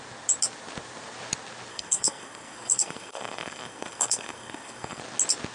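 Computer mouse button clicking faintly, mostly as quick press-and-release pairs about once a second, each click placing a line point in a CAD sketch.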